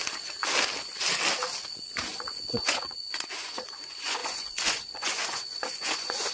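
Footsteps crunching through dry fallen leaves on sloping ground, in an uneven walking rhythm.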